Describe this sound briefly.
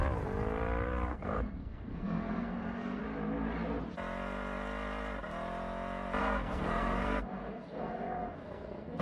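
Polaris RZR side-by-side UTV engine revving hard over and over, its pitch rising and falling as the throttle opens and closes. The sound changes suddenly several times, with stretches of heavy low rumble.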